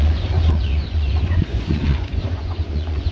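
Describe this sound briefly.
A flock of young chickens clucking and chirping, many short high falling calls in quick succession, over a steady low rumble.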